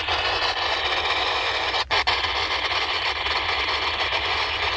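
Railroad scanner radio hissing with open static, with two brief dropouts about two seconds in, over the low rumble of approaching diesel freight locomotives.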